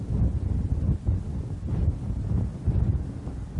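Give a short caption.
Gusty wind buffeting the microphone over the distant running of an MC-21-300 airliner's Pratt & Whitney PW1400G geared turbofans as it flies past and comes in to land.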